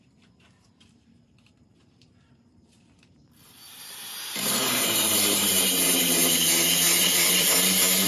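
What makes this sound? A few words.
angle grinder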